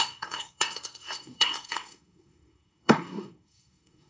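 Metal kitchen utensils clinking against dishes, a quick run of ringing clinks over the first two seconds, then after a pause one louder clatter about three seconds in.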